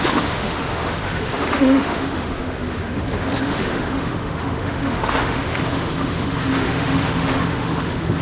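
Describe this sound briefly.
Small boat motor running steadily at one pitch, with water and rustle noise over it.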